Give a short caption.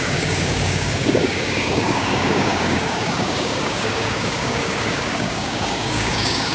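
Steady rush of wind and rain, with wind buffeting the microphone.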